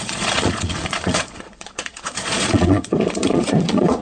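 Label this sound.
plastic wrapper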